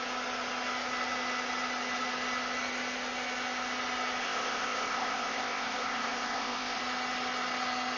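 Hand-held hair dryer running steadily on a hotter setting: a constant rush of air with a low motor hum and a faint whine. It is held over a freshly poured glaze-coat finish to pop the bubbles in it.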